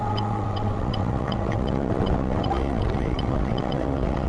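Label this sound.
car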